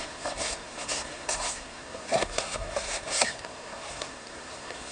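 A handful of wet moss being scrubbed around a small camp cooking pot: a run of short, faint scraping strokes, a few tenths of a second apart, that die away about three and a half seconds in.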